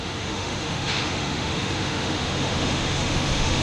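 Street traffic: a motor vehicle's engine and tyre noise growing steadily louder, with a faint steady hum underneath.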